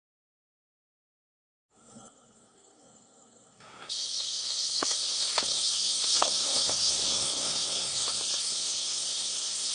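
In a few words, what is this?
insects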